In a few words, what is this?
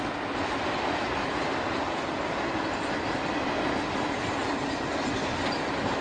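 train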